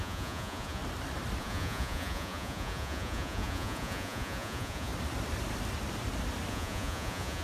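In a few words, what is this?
dam release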